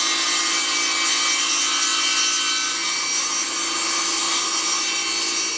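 Belt-driven table saw ripping a board along the fence, the blade cutting steadily without a break.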